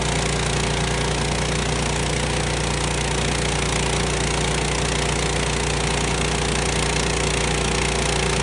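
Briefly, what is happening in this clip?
Woodland Mills portable band sawmill's engine running steadily under load while its band blade saws lengthwise through a squared log.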